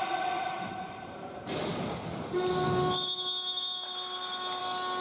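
Basketball hall horn sounding one steady, unwavering tone for about four seconds, starting about halfway in; in a game's last seconds this marks the end of play. Before it come voices and ball bounces echoing in the gym.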